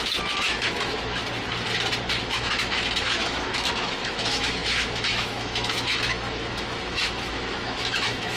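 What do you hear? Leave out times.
Latex modelling balloons squeaking and rubbing in short, irregular squeaks as they are twisted into a balloon hat, over the steady low hum of a train carriage.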